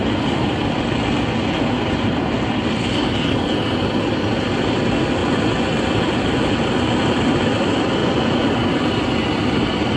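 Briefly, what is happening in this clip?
Propane torch flame burning steadily, a constant rushing noise, as it heats a steel tube fitting toward silver-soldering temperature.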